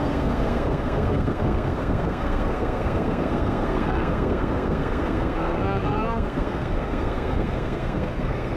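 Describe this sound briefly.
Royal Enfield Continental GT650's parallel-twin engine running while riding on the road, mixed with heavy wind rush on the microphone.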